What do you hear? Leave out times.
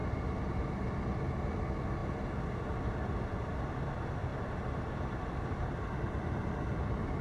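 Car engine and road noise heard inside the cabin of a moving car, steady throughout.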